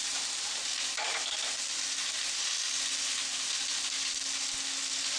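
Chopped onions, peppers and garlic sizzling steadily in a cast-iron pot as they sweat with spices, with a couple of light clicks a little over a second in.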